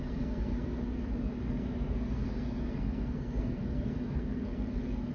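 Steady low hum of a car's engine idling, heard from inside its cabin.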